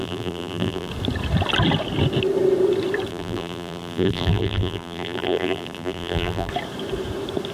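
Water gurgling and bubbling as heard through a submerged camera, with irregular crackles and louder splashy surges about two and four seconds in.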